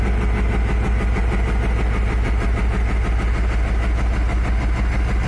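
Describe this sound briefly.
Taiwan Railway diesel-electric locomotive R156 working under power as it pulls a freight train away from the station, its engine loud and steady, with the wagons rolling by on the rails.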